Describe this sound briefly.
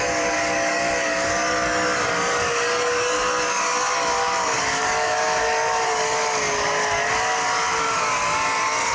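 Truck-pull puller's engine running loud at high revs as it drags a weight-transfer sled down the dirt track, held near one pitch that wavers a little.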